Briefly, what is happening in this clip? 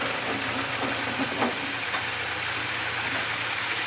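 Water rushing and pouring into a canal lock chamber through its open paddles as the lock fills, over the steady low hum of the narrowboat's engine ticking over.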